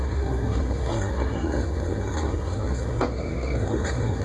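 Steady low rumble inside a city transit bus. About three seconds in there is a single sharp click, followed by a short high beep.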